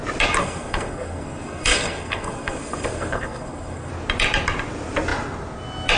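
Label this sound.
wrench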